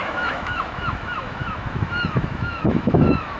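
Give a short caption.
Herring gull calling.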